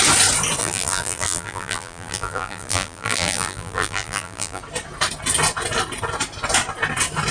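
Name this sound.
plastic bag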